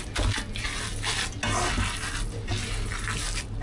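Hands kneading a raw stuffing of ground meat, bulgur, onion and herbs in a bowl: irregular wet squishing strokes, with a sharper squelch near the start and another near the end.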